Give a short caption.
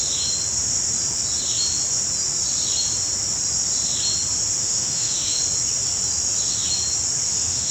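Steady high drone of crickets or other insects.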